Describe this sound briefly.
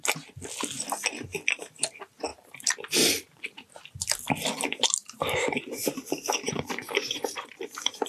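Close-miked wet chewing, lip-smacking and squelching as a person bites into and chews gelatinous braised ox feet: a dense run of sticky mouth clicks with brief pauses between bites.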